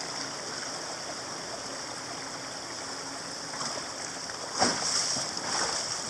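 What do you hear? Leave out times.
Water washing along the hull of a sailboat moving under sail, a steady wash of sound.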